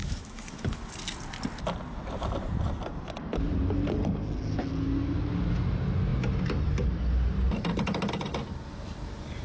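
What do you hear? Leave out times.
Van sounds in quick succession: a steady low engine rumble with repeated clicks and knocks of a door being opened and shut.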